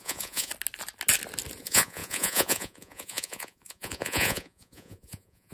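A plastic trading-card pack wrapper being torn open and crinkled by hand, a run of crackling rustles that dies down about four and a half seconds in.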